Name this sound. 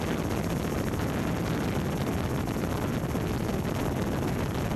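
drone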